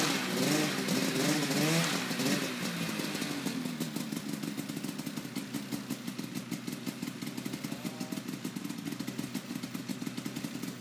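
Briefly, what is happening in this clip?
Polaris Pro RMK 800 snowmobile's two-stroke engine idling with a fast, even pulsing.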